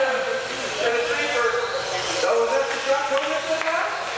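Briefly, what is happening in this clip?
Electric 1/10-scale 2WD RC buggies racing on an indoor dirt track, their motor whine and tyre hiss running steadily under indistinct talk.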